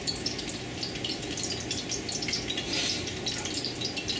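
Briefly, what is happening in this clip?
Hot oil sizzling and crackling with many small pops in a large pan as floured gar fish balls are laid in one by one, over a faint steady low hum.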